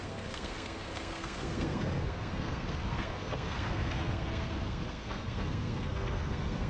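Rushing river rapids making a steady roar, with wind buffeting the microphone in gusts from about one and a half seconds in.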